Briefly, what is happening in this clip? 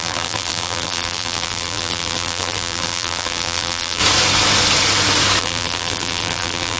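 Chicken thigh pieces sizzling in hot oil in a casserole as more pieces are laid into the pan.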